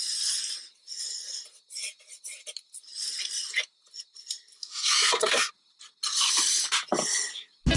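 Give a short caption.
A glue brush spreading white craft glue on a wooden box panel, heard as a run of short scratchy brush strokes.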